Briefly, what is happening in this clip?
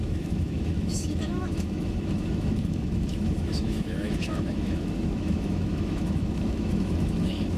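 Steady low rumble of a car's engine and tyres heard from inside the cabin while driving.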